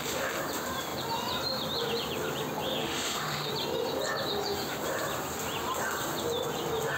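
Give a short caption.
Small birds chirping and twittering in quick, high, irregular calls over faint background noise.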